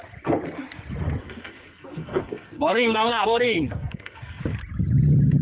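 A man's voice giving two drawn-out calls with a wavering pitch, the second and louder one about two and a half seconds in, with faint knocks and low noise between them. A low rumble comes up near the end.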